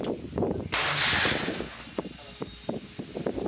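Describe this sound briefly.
Umarex Hammer .50 caliber PCP air rifle firing.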